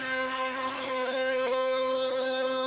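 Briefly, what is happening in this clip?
CNC router spindle cutting through 3/4-inch MDF with a 3/8-inch compression bit in a single pass at 600 inches per minute: a steady high whine over the noise of the cut, with a few lower tones coming and going.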